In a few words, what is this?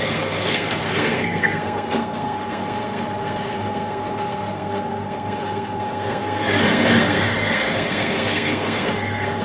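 drill press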